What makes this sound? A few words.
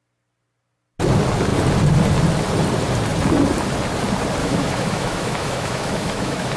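thunderstorm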